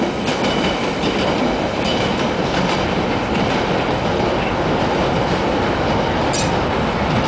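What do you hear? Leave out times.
London Underground Central line 1992-stock train pulling out of the station.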